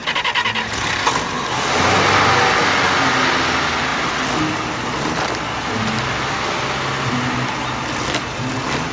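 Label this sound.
car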